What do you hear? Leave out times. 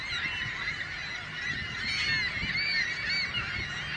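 A large flock of gulls calling, many short overlapping cries that never let up, over a steady low rumble.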